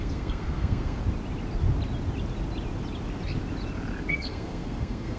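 Wind rumbling on the microphone, with faint, scattered short bird chirps and whistles over it, the clearest a brief whistle about two-thirds of the way in.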